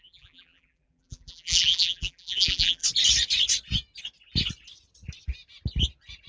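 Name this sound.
parrot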